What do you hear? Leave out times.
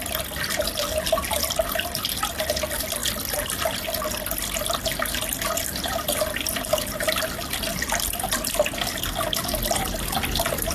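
Aquarium water bubbling and trickling steadily, with a dense fine crackle of small popping bubbles.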